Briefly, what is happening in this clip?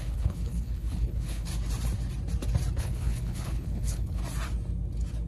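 Irregular scratchy rustling and scraping of fabric as a cat wrestles and bites a plush toy in its cloth bed.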